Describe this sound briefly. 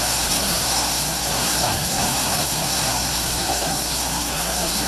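Pressure washer running with a steady drone while its wand jets water against the back of a box truck, giving a constant spray hiss.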